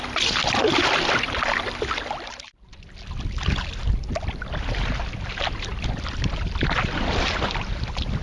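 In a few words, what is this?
kayak paddling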